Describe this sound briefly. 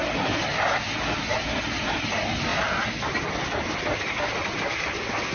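High-pressure washer jet spraying against a truck's steel fuel tank, cab door and wheel area: a steady hiss of spray and splatter that changes a little in tone as the jet moves over different surfaces.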